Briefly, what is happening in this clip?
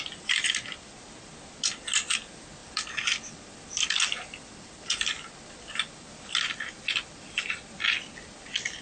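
Hard plastic clicks, snaps and scrapes of a Transformers Legacy United Voyager Class Motormaster action figure being transformed by hand, its parts clicking into place. The clicks are short, sharp and irregular.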